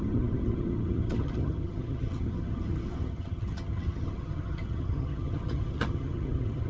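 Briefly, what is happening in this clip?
Tour coach's diesel engine running at low speed as the coach creeps forward while manoeuvring, a steady low rumble with a faint hum, heard from inside the coach. A few light clicks and knocks sit over it.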